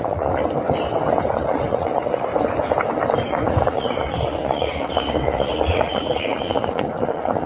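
Water boiling in a steamer pot: a steady, dense bubbling crackle.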